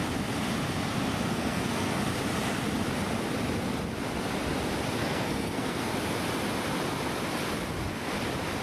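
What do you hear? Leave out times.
Heavy surf breaking and washing over a rocky shore, a loud, steady rush of foaming water that swells and eases slightly.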